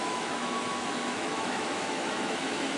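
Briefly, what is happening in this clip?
KRL commuter electric train running along the station tracks: steady wheel-on-rail rumble and hiss.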